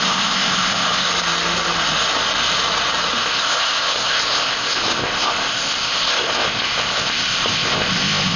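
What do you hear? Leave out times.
Oxy-fuel cutting torch cutting through a steel plate: a steady hiss of the gas jet with crackling from the sparks and molten slag.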